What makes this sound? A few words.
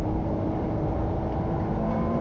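car engine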